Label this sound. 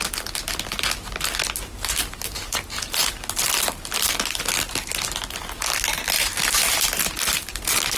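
plastic wrapper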